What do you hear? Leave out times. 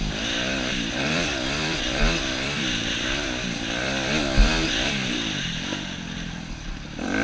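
Yamaha YZ250F dirt bike's 250cc four-stroke single-cylinder engine under way on a trail, revving up and down over and over as the throttle is worked.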